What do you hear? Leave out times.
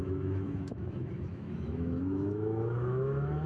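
A Ferrari's engine pulling away.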